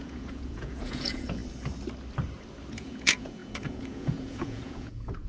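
A steady low hum from a bass boat's motor, with scattered light clicks and knocks and one sharper click about three seconds in.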